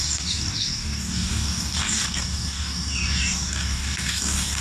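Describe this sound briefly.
A steady high-pitched insect drone runs throughout.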